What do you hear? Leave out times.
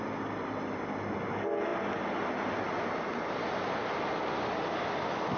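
Locomotive horn sounding a chord.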